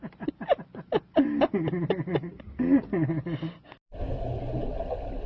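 A man talks for about four seconds. A sudden cut then brings a steady rush of water and bubbling with a low rumble, heard underwater.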